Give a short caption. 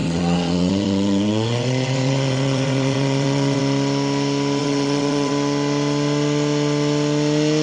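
Portable fire pump's engine under load.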